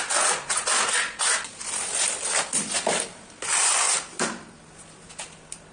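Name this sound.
trowel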